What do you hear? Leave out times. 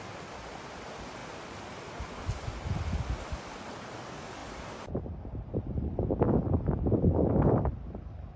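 Outdoor wind noise.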